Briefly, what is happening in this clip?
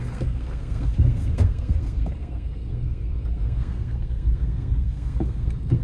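Car engine running at low speed, a steady low rumble heard from inside the cabin.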